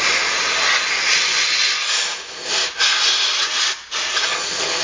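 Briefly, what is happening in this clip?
Compressed-air blow gun hissing as it blows dust and dirt out of an open car air filter housing.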